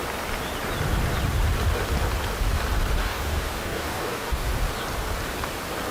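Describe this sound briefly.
Wind buffeting the microphone of a camera on a moving bicycle.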